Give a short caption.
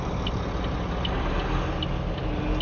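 Semi-truck's diesel engine running steadily in the cab.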